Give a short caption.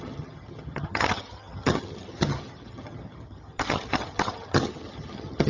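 Aerial fireworks bursting: a string of sharp bangs, some in quick clusters.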